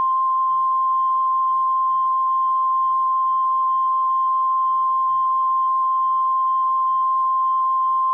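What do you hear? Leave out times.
Steady line-up test tone from a videotape's bars-and-tone leader: a single unbroken beep at one pitch.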